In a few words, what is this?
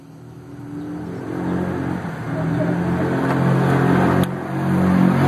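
vehicle engine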